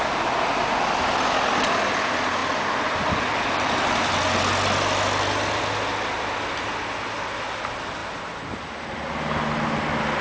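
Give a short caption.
Road traffic on a city street: cars going by in a steady wash of engine and tyre noise.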